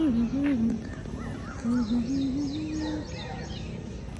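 A person humming a low tune in held, stepped notes, in two stretches and again near the end, with birds calling in runs of short, high, falling chirps.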